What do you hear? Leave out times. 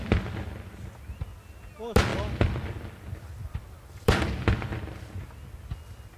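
Daytime fireworks shells bursting overhead.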